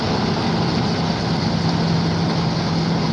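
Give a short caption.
Rice combine harvester's engine running steadily as it harvests the paddy.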